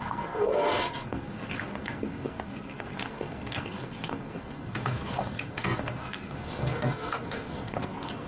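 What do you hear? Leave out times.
Close-up eating of instant noodles in spicy soup: several long slurps.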